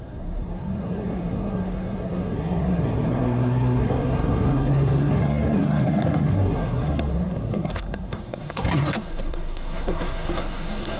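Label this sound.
car engine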